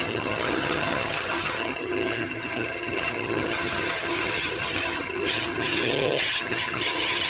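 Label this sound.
wood lathe drilling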